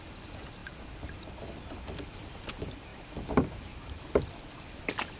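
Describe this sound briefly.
Paddling a small sit-in kayak on calm water: the paddle blades dipping and splashing, with drips and scattered light knocks and clicks, a few of them louder.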